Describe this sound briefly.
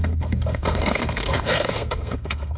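Plastic jerky package crinkling and rustling as it is handled.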